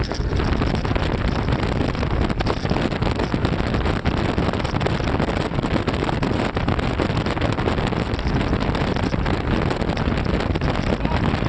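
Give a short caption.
Three outboard motors running steadily at high speed, mixed with heavy wind buffeting the microphone and rushing water from the wake. The noise is loud and even throughout, with no separate events.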